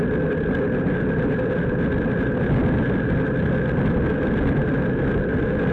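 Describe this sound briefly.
Constant wind rush and road noise picked up by a bicycle-mounted action camera at racing speed, a loud, steady, unchanging hum and rumble.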